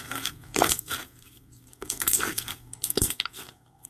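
Clear slime squeezed and kneaded by hand, giving three bursts of crackling with many quick clicks as it is pressed and pulled between the fingers.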